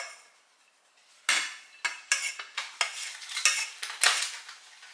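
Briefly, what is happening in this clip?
Rice paddle scraping and knocking against the inside of an aluminium rice-cooker pot as cooked rice is scooped out: a run of short, sharp scrapes.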